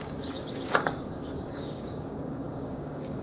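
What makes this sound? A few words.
outdoor ambience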